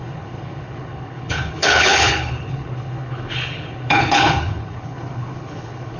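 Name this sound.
dishes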